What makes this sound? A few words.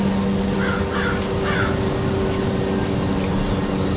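bird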